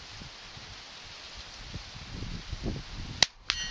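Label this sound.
rifle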